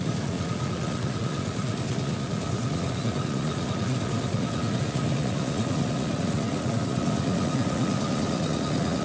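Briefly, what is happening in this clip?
Kartar 4000 combine harvester working in the crop.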